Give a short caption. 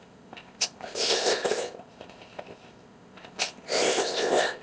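Eating jjajangmyeon noodles with chopsticks from a bowl held up to the mouth.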